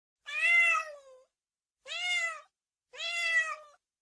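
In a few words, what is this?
cat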